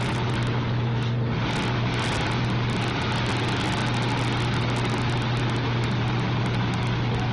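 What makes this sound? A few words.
motor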